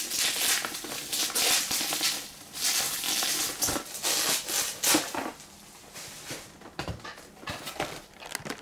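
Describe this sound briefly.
Plastic packaging crinkling and rustling as it is handled and pulled off a model's box.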